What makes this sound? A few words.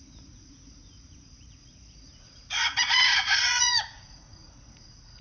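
rooster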